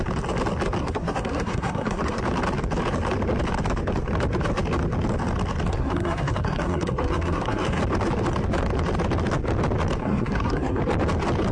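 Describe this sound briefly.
Loud wind buffeting the microphone of a kitesurfer's camera, mixed with the rush and slap of the kiteboard skimming over choppy water.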